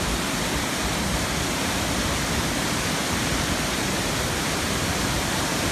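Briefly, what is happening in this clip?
Steady rushing of a waterfall and a rocky mountain stream.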